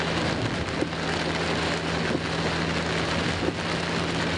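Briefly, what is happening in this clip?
Torrential rain drumming on a car's roof and windscreen, heard from inside the cabin, a dense steady wash with many sharp drop impacts.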